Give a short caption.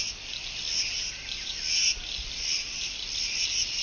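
Insect chorus of crickets chirring in dense, rapid pulses.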